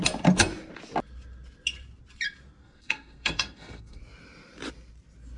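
Hand ratchet clicking about four times a second as a rusted exhaust manifold bolt is backed out, stopping about half a second in. It is followed by a couple of short squeaks and a few light knocks and clicks from the socket and bolt being handled.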